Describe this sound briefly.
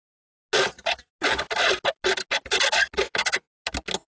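Steel bench vise being cranked open.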